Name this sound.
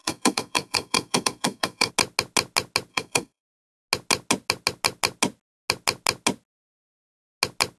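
mouse click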